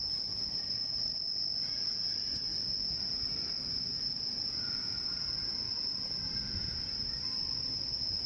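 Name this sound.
whine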